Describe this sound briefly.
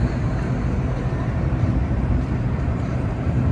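A Berlin tram's steady running rumble with a faint high tone that fades out.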